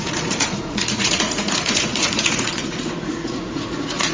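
Rapid light clicks and taps of a steel spoon against small steel bowls, a few louder knocks about a second in and near the end.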